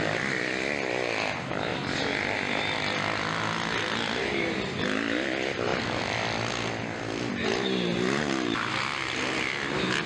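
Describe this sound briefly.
Motocross dirt bike engines revving up and down over and over as the bikes race.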